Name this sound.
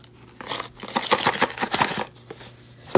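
paper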